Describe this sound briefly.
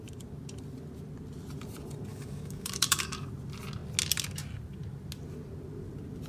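Hard plastic holster and tourniquet pouch parts being handled and fitted together.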